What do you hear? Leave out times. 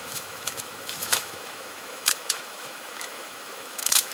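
Small fire of dry twigs and sticks crackling, with scattered sharp pops, a few of them loud, as more sticks are laid onto it.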